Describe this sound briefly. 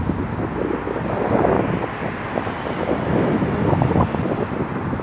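Wind buffeting a phone's microphone in irregular gusts, a rough low rumble that swells and dips.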